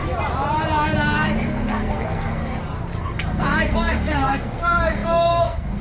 Lane, Section, Sānhé Rd, Sanzhong District - Traditional markets
6 November, 10:28